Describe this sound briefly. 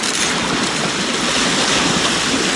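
Surf washing on a shingle beach.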